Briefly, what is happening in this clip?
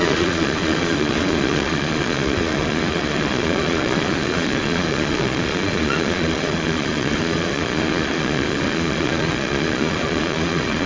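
Freight train of coal hopper wagons rolling past on steel wheels.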